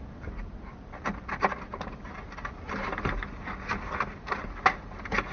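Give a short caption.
Hands working the old plastic instrument cluster housing of a 1978 El Camino loose from the dash: irregular plastic clicks, knocks and scraping, coming in clusters with short calmer gaps.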